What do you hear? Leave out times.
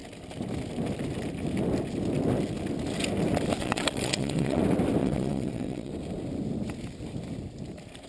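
Mountain bike riding fast over a rough, rutted dirt trail: tyres rumbling on the ground and the bike clattering over bumps, with wind rushing over the microphone.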